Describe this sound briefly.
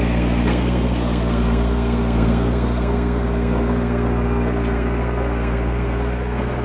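John Deere 450B crawler bulldozer's engine running steadily while it pushes out brush and small stumps.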